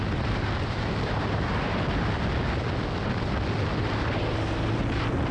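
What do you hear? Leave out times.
Benelli TNT 25's single-cylinder engine running steadily while riding, mixed with heavy wind rush on the microphone.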